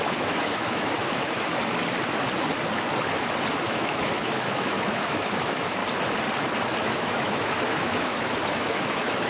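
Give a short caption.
Running water of a small stream, a steady even rush with no breaks.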